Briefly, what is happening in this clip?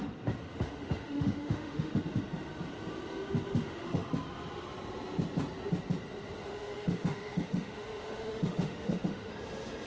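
JR West electric local train pulling out of the station and accelerating past. Its traction motors give a whine in several pitches that rises steadily.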